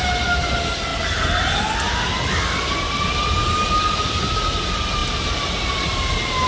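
A siren wailing in a slow rise and fall. Its pitch slides down, climbs again about a second in, then eases back down, over a low steady rumble.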